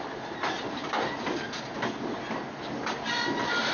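Railroad passenger car rolling along the track: a steady running rumble broken by a few sharp, uneven clanks of the wheels and couplers.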